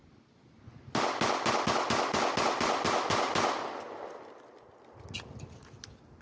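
Rapid string of about eleven 9mm pistol shots, about four a second, from a Smith & Wesson Shield subcompact with an Apex trigger kit. The echo fades out after the last shot.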